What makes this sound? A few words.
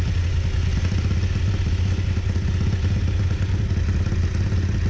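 motorcycle engine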